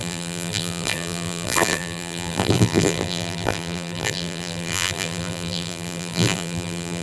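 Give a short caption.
Sharp metallic clinks and knocks at irregular intervals as a steel pipe drift and tools are worked on a Suzuki Multicab's front hub and wheel bearing.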